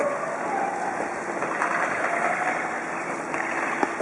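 Ice hockey game sounds on an indoor rink: a steady noise of skates on the ice and the hall's background, with a few faint distant shouts and light stick clicks.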